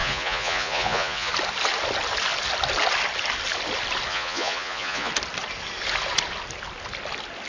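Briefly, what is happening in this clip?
Small waves lapping against a rocky shoreline, with many light, irregular ticks and splashes; the sound slowly fades.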